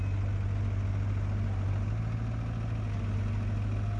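Heavy diesel engine of the loading machinery running steadily as a low, even hum, picking up slightly about halfway through.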